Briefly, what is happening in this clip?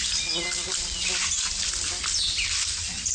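Footsteps swishing through wet grass and undergrowth on a woodland trail, with birds chirping and calling throughout.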